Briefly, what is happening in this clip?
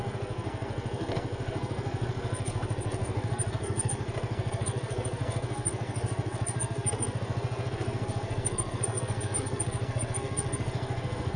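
Motorcycle engine running steadily while the bike is ridden.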